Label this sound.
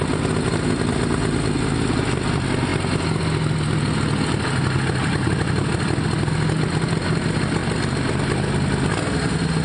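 mud motor engine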